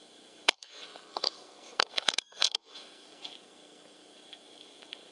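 Weihrauch HW100 .22 pre-charged air rifle firing: one sharp crack about half a second in, then a quick cluster of cracks and clicks between about one and a half and two and a half seconds in. A faint steady whine runs underneath.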